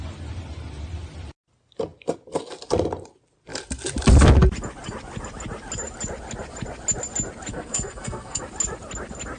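Dog's claws scratching rapidly and irregularly at a fabric couch cushion as it digs into it, after a single loud thump about four seconds in.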